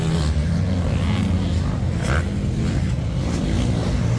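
Several motocross bikes' engines running and revving together as they race across a sand track, the pitch rising and falling a little with the throttle.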